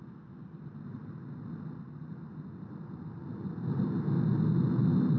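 Erupting volcano's vent roaring: a steady, deep rumble of lava fountaining and ash jetting, which grows louder about three and a half seconds in.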